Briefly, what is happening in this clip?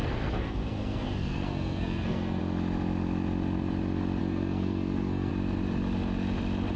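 Kawasaki KLX150's single-cylinder four-stroke engine running under way on a gravel road.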